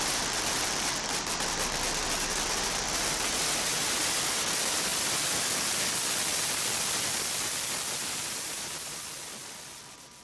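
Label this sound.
firecracker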